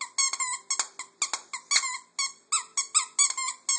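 Plush raccoon squeaky toy squeaked over and over as a dog chews on it: rapid short squeaks, about four or five a second, each falling slightly in pitch.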